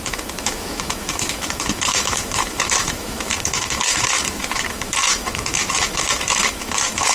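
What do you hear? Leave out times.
Rubik's Cube 3x3 being turned by hand: rapid plastic clicking and clacking of the layers, in quick bursts with brief pauses between.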